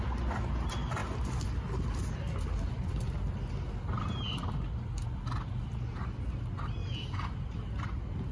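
A ridden horse's hooves striking the sand arena footing in an uneven run of thuds, over a steady low rumble.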